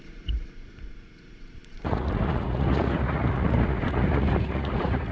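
Wind buffeting the camera microphone on a moving motorcycle, over a low rumble of engine and road. About one and a half seconds in it jumps abruptly to a much louder, steady rush.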